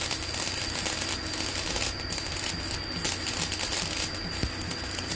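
Stick-welding arc crackling steadily as a Jasic two-function inverter welder at 250 A burns a 3.2 mm electrode. The arc runs jerky and uneven rather than smooth, which the welder blames on the machine.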